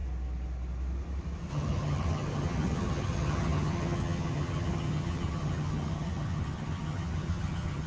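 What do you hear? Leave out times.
Class 42 Warship diesel-hydraulic locomotive idling with a deep, steady hum.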